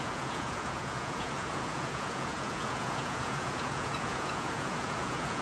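Rain falling steadily on a barn's tin roof, a dense even patter.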